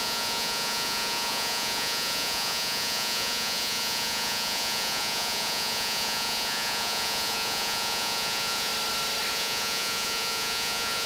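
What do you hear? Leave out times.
Granite bridge saw with a 10 HP motor cutting a granite slab with its circular blade: a loud, steady high whine over continuous grinding.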